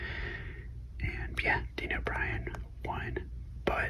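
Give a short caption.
Soft whispered speech running on without a break, over a faint steady low hum.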